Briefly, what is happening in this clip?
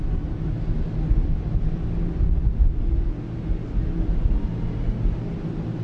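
Wind buffeting the microphone: a loud, steady low rumble with no clear separate knocks or voices standing out.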